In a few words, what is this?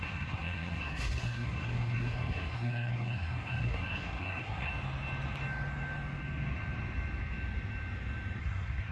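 crossing bell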